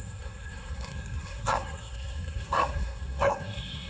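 A dog barking: three short, sharp barks, the last two close together, over a steady low rumble.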